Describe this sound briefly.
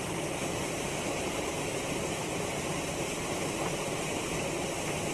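Steady wind noise rushing over the microphone.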